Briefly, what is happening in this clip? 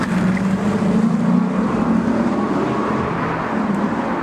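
Maserati Coupé's V8 engine running as the car turns.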